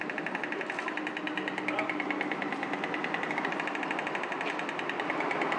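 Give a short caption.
White stork clattering its bill on the nest with its head thrown back.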